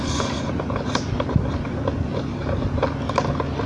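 Handling noise from a phone being adjusted on a tripod: a few scattered clicks and a low knock about one and a half seconds in, over a steady low room hum.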